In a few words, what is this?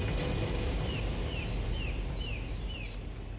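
bird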